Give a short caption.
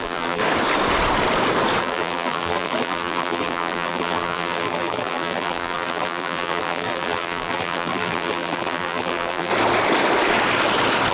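Fast, shallow mountain river rushing loudly.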